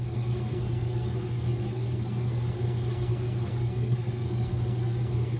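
Butter and chopped vegetables cooking in a pot on a gas stove, with an even hiss over a steady low hum.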